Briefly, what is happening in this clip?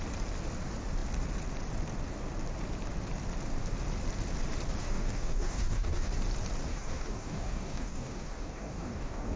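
Steady rushing noise on the microphone of a camera carried by a flying quadcopter, from wind and rotor wash, with low rumbling gusts that swell several times.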